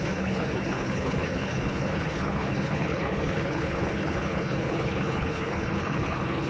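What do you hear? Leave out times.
Jet engines of an Interjet Airbus A320-family airliner taxiing close by, a steady roar with a few held tones.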